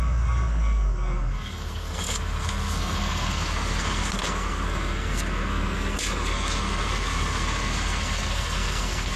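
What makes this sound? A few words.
scrap metal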